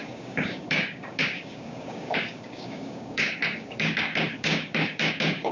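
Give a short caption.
Chalk writing on a blackboard: quick runs of short taps and scratches as each letter is struck.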